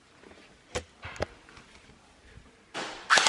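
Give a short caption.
Electric MP5-style gel blaster firing on full auto: two bursts of rapid clicking fire.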